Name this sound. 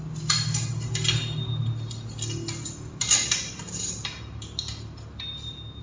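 cordless drill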